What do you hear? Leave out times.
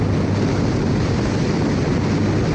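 Single-engine light propeller aircraft in cruise flight: a loud, steady drone of engine and propeller mixed with rushing slipstream buffeting a camera mounted on the wing.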